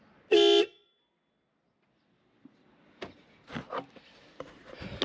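Newly fitted pair of Hella horns on a Ford Fiesta ST150, wired to sound together, giving one short, really loud blast as a test of the install.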